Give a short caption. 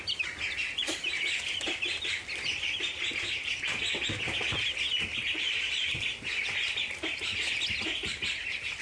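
A brood of young chicks peeping continuously, with many high chirps overlapping.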